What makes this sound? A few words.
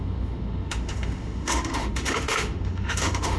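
coins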